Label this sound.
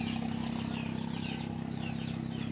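birds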